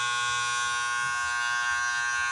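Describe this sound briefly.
Monster Clippers hair clipper with a fade blade switched on with a click.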